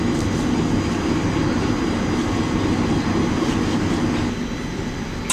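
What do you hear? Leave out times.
Machinery of a corn flakes roasting line running, with toasted flakes pouring across its stainless-steel chute and tray: a steady, dense mechanical noise.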